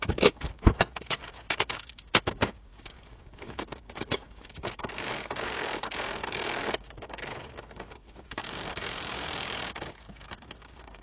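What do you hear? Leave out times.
Metal clinks and clanks as the hubcap and front wheel come off a 1938 Chrysler.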